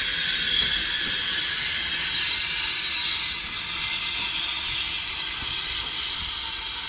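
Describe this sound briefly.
Steam-hauled passenger train passing.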